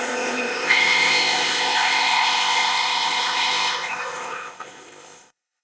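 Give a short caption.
A SHAKER S protein vending machine's dispensing mechanism whirring with a steady hum as it fills a shaker cup.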